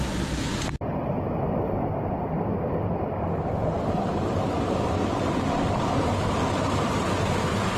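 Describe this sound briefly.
Steady rushing of a rocky stream and small waterfall, loud and even, changing abruptly a few times.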